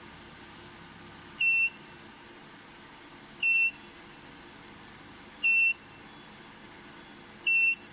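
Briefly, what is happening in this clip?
Portable induction preheat heater beeping.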